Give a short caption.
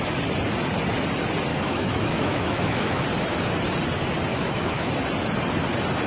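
Floodwater rushing through a street and pouring over stone steps.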